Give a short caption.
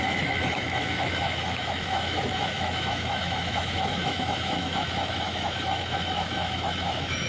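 A small motor running with a steady whine.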